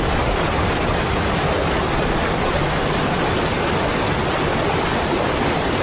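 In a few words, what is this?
water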